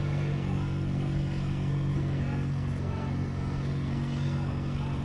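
Small engine running steadily at an even, unchanging pitch.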